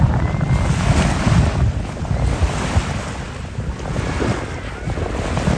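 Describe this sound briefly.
Wind buffeting the microphone with a steady low rumble, over shallow sea water washing and splashing in repeated bursts.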